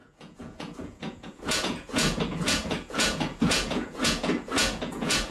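Suspension of an electric dirt bike built on a Kawasaki KX250 frame, knocking repeatedly as a rider bounces on it, about two knocks a second. The knocks start quietly and grow louder after the first second or so.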